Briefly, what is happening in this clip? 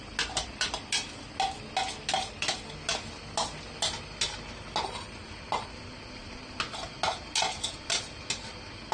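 A metal utensil clinking and knocking against cookware in about twenty quick, irregular strikes, some with a short ring.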